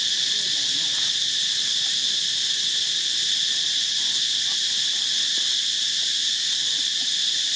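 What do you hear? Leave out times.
Insects droning in a steady, unbroken high-pitched chorus.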